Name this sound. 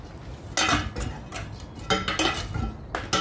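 crowbar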